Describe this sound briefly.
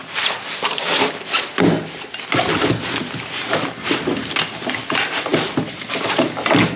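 A folded compact camping chair being handled: a busy run of clicks, knocks and rustles.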